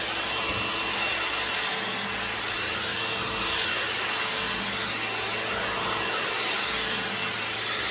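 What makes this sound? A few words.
vacuum cleaner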